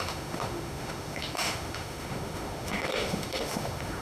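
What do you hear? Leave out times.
Miniature pinscher chewing a duck-neck bone treat.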